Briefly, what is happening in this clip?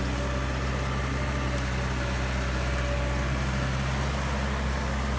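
Caterpillar E120B excavator's diesel engine running steadily as it digs and loads soil into a dump truck, a constant low drone with an even pitch.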